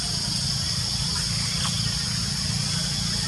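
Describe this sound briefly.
Forest insects buzzing steadily over a low, steady rumble.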